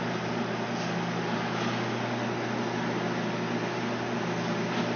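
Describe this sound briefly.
A steady mechanical hum, like a fan or air-conditioning unit, with a few light clicks.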